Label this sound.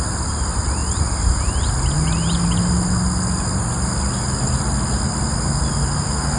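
insects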